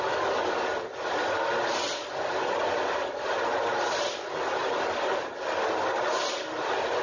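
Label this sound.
breathing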